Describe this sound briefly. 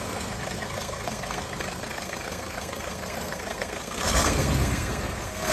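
Truck engine idling steadily.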